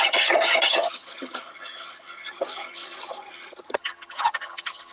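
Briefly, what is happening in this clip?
Small wooden hand plane shaving Douglas fir, rounding the outside of a staved round pot.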